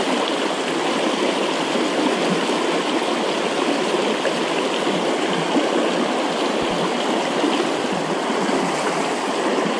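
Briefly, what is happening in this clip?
River water rushing over rocks in a shallow riffle, a steady wash of running water.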